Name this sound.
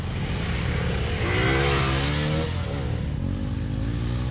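motorcycle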